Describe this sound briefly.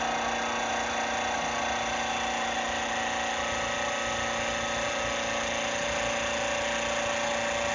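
Riken MP-8 electric hydraulic pump switched on, running steadily with a hum and whine as it builds pressure in a hydraulic cylinder.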